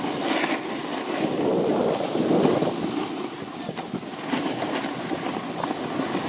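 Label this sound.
wind noise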